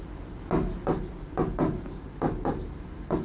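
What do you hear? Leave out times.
A stylus tapping and scraping on an interactive display screen during handwriting: a run of short, irregular clicks.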